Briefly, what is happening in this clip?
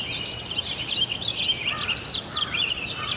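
Bulbul calling.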